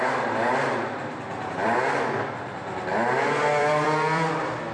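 Sachs Speedjet RS scooter engine revving hard under throttle. Its pitch climbs in three rising surges, the last held high for about a second.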